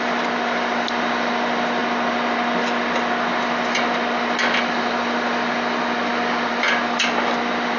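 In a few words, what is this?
spanner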